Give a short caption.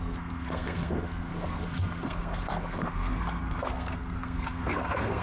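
Small shallow creek trickling.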